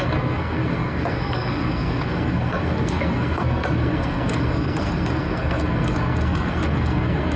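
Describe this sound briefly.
Scattered, irregular light clicks of small metal carburetor parts being handled: throttle return springs and the throttle lever being fitted onto an S&S Super E carburetor, over a low steady hum.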